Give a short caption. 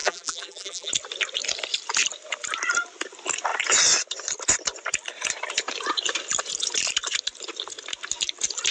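Wet chewing and lip-smacking of someone eating chicken curry with the hands, a dense run of sticky clicks and squelches.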